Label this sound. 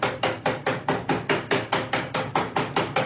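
hammer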